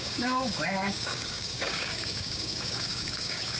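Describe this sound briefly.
Mostly near silence with a steady faint high-pitched hum, and scattered light footsteps and rustles on dry grass from a person walking a leashed dog, with faint voices now and then.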